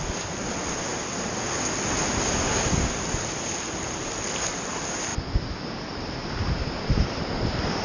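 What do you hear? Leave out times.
Whitewater rapids rushing loudly around a kayak, heard through an action camera's microphone, with frequent low buffeting thumps as water and wind hit the mic. The sound changes abruptly a few times.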